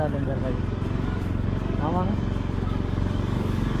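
Bajaj Pulsar NS200's single-cylinder engine running steadily at low revs as the motorcycle is ridden slowly, with a voice talking over it near the start and again about halfway.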